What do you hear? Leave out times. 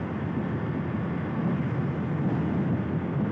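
Steady loud rush of wind and road noise while riding a motorcycle in traffic, the wind buffeting the microphone.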